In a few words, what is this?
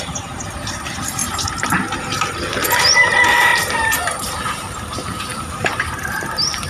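rooster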